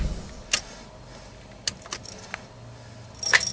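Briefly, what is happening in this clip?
A car engine idling.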